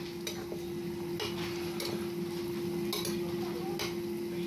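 Kitchen work noise: a steady hum at one pitch, with about half a dozen sharp clinks and knocks of dishes and utensils scattered through.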